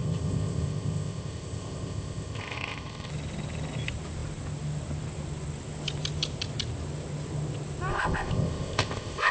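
Horse whinnying near the end: a pulsing call, then a shorter rising one, over a steady low background rumble.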